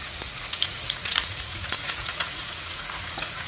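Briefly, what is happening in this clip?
Eggplant slices frying in hot oil in a nonstick pan: a steady sizzle with many small crackles and pops, while metal tongs turn the pieces.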